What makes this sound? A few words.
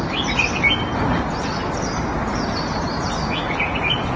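bird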